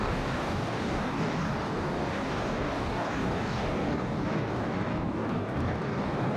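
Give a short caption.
Honda CBR650F inline-four motorcycle riding at speed, wind rushing over the camera's microphone and mostly covering the engine note.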